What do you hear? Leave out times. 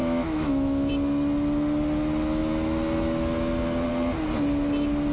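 Bajaj Pulsar NS200's single-cylinder engine pulling through the gears.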